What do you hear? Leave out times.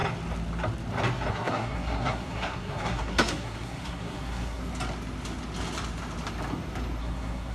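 Sumitomo SH210 excavator's diesel engine running steadily as it digs laterite and loads a dump truck.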